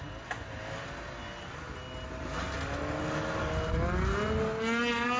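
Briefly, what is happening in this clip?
Snowmobile engine held at full throttle, straining to push the sled up out of deep snow.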